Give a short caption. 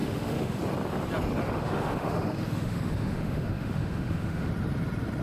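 Wind buffeting the phone's microphone in a steady low rumble.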